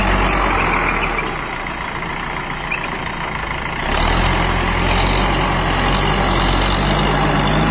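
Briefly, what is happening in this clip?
Backhoe loader's Kirloskar diesel engine running under load as the front bucket pushes and scoops soil. Its pitch rises and falls as the engine is revved and eased, with a few short dips in level.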